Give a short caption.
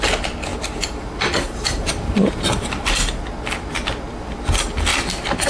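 Irregular clicks and light metal taps as corner pieces are pushed into the channels of black metal sectional picture-frame sides, the frame rails knocking on a wooden cutting board.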